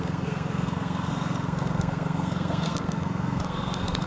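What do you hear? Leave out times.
Motorcycle engine running steadily at cruising speed, with road noise and scattered light clicks.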